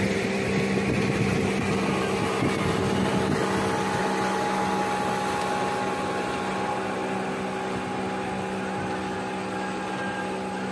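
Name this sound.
motorboat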